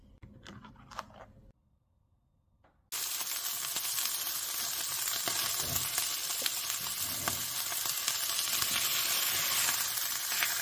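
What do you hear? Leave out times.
Salmon pieces and skin frying in a nonstick pan, sizzling loudly and steadily, with wooden chopsticks clicking and scraping against the pan as they turn the pieces.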